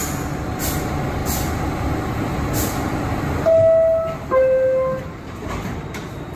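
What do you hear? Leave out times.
Inside an R62A subway car.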